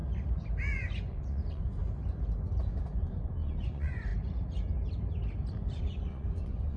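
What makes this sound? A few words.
crow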